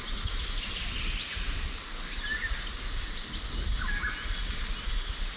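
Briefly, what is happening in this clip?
Bush birds calling with scattered short chirps and whistles, over a low, gusting rumble.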